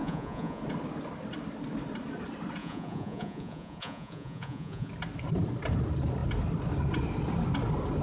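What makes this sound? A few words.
turn signal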